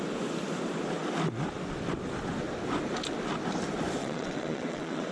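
Steady rushing noise of flowing river water mixed with wind buffeting the microphone. A few faint clicks come in the middle.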